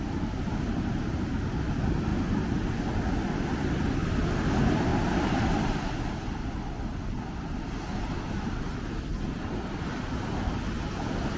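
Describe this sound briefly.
Sea surf breaking on a sandy beach.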